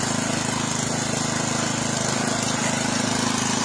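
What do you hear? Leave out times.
Engine of a Craftsman counter-rotating-tine garden tiller idling steadily.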